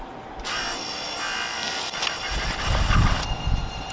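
Wiper motors of a homemade solar tracker starting about half a second in and running with a steady whine, driving the lead screws that swing the lens frame toward the sun. There is a clunk about three seconds in.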